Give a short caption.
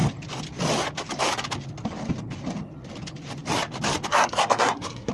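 Steel trowel spreading cement render over a smooth concrete wall in repeated uneven rasping strokes, with a sharp click now and then as mortar is scraped on and off the trowel.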